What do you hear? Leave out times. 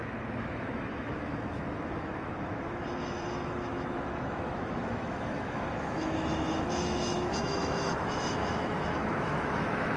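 City street traffic noise: a steady, loud rush of passing vehicles.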